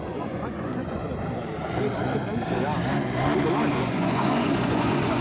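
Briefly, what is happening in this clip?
Engine and propeller of a radio-controlled Extra 330SC aerobatic model plane.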